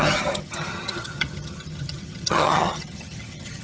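A person's breathy exhale, heard twice: softly at the start and more strongly about two and a half seconds in, with a few faint clicks between.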